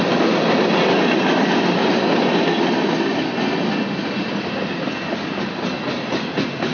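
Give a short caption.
Freight train cars rolling past, a steady rumble of steel wheels on rail with clickety-clack over the rail joints.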